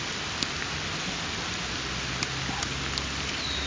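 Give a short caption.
Steady rain falling in woodland, with scattered sharp ticks of individual raindrops.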